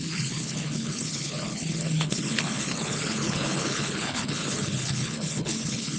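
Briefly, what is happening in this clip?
Balls of banana-and-maida fritter batter deep-frying in hot oil on a low gas flame: a steady sizzle with light crackling as the oil bubbles around them.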